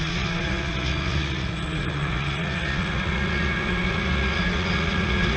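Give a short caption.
Snowmobile engine running at a steady cruising speed under the rider, over a rush of wind and track noise.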